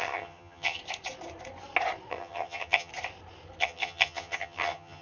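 Kitchen knife chopping okra on a wooden cutting board: an irregular run of sharp taps as the blade goes through the pods and strikes the board, some in quick clusters.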